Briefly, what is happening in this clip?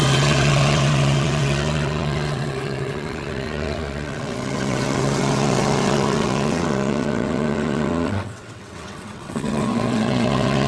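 Cummins ISX inline-six diesel in an International ProStar truck pulling steadily.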